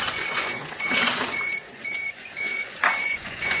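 Handheld radiation meters in alarm mode, sounding short high beeps about twice a second against brief rustling. The alarms signal a high gamma dose rate, about one millisievert per hour, from heavily contaminated clothing.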